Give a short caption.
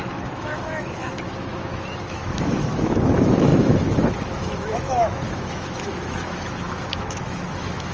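Outdoor lakeside ambience with faint distant voices.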